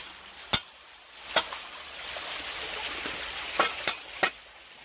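Creek water trickling through rocks as a steady hiss, with about six sharp clicks and knocks scattered through it, three of them close together near the end.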